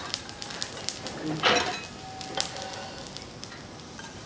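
Metal spatula scraping and tapping in a dark frying pan as a cooked dosa is lifted out: a few sharp clicks and a longer scrape about one and a half seconds in, over light sizzling.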